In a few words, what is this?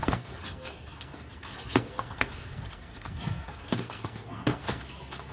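boxing gloves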